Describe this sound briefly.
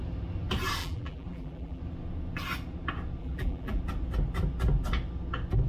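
Kitchen knife chopping green bell pepper on a plastic cutting board.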